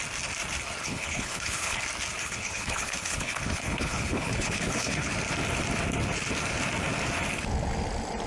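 Mountain bike descending a packed-gravel trail: tyres rolling over the surface with wind buffeting the microphone, and scattered sharp clicks and rattles from the bike over bumps, most of them about halfway through.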